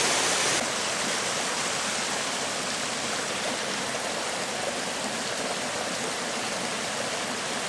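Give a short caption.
Small rocky mountain brook rushing over stones and through riffles: a steady rush of water.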